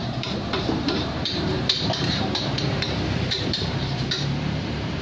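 Metal spatula scraping and clanking against a wok as fried rice (nasi goreng mawut) is stir-fried, in quick irregular strokes.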